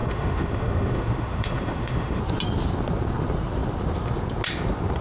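Split firewood burning in a metal fire pit, crackling with scattered sharp pops over a low steady rush of flame, one pop a little past the middle much louder than the rest. The wood is not fully dry and is giving off a lot of smoke.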